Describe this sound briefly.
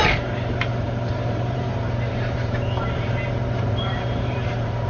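Air fryer running with a steady fan hum.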